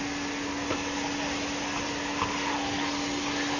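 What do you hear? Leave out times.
110 V 400 Hz aircraft backpack vacuum cleaner running steadily, a constant whooshing with a strong steady hum, as its floor nozzle is pushed over carpet.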